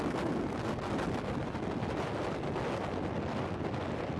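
Wind blowing across the microphone, a steady rush of noise.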